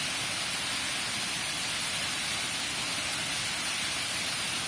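Monsoon-fed waterfall pouring over a series of rock steps and splashing into the pool below: a steady, unbroken rush of water, mostly bright hiss.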